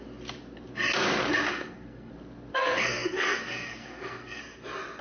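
A woman sobbing hard: a sharp gasping sob about a second in, then a louder, sudden wail near three seconds that breaks into shorter sobs and fades.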